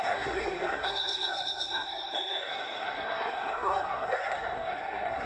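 Futsal match sounds echoing in a large sports hall: players and coaches shouting, with the ball being kicked and bouncing on the court.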